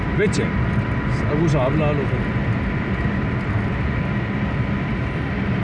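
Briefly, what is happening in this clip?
Steady engine and road drone heard from inside a moving vehicle's cabin, with a thin, constant high whine over it.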